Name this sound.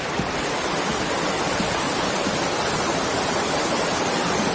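stream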